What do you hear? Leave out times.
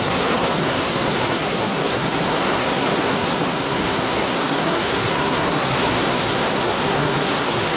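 Torrential rain from a supercell thunderstorm pouring down on the road and meadow: a loud, steady, even rush of noise.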